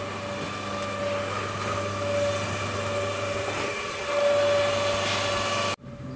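A steady machine hum with a few constant tones in it. It grows louder about four and a half seconds in, then cuts off suddenly near the end.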